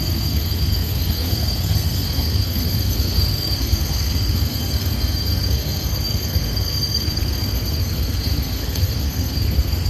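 A steady, high-pitched drone of insects over a constant low rumbling background.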